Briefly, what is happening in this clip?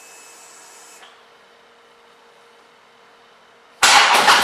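A click.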